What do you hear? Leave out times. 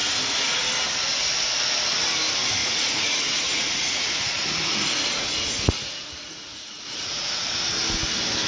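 Handheld electric grinder cutting engraved lines into a concrete slab: gritty grinding noise under a motor whine whose pitch wavers as the wheel is pushed along the cut.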